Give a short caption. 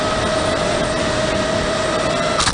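250-size FPV racing quadcopter's motors and propellers whining steadily.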